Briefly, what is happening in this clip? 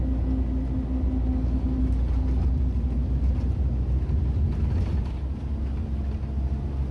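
Scania N230UD double-decker bus running at road speed, heard from inside the passenger cabin: its diesel engine and ZF automatic gearbox drone steadily under road and tyre noise.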